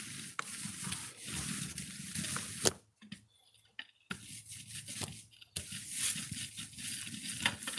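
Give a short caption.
Paint roller on a pole spreading thick black waterproofing coating over plywood: wet, sticky rolling strokes in an irregular run, with a couple of short pauses.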